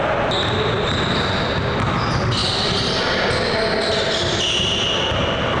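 A basketball being dribbled on a hardwood gym court during a pickup game, with players' voices and general court noise in a large gym.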